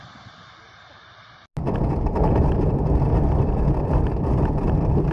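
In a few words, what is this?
aircraft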